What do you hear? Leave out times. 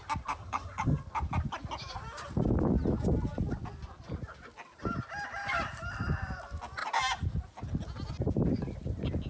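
A large free-range flock of chickens clucking.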